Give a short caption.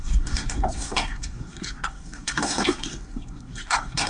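Scattered clinks and taps of dishes and utensils, irregular and unhurried, a few of them ringing briefly.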